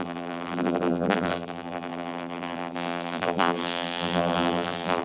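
Haas VF-2 CNC mill between operations, most likely changing from the tap to the deburring tool: clunks and clicks about a second in, then a high steady hiss for about a second near the end.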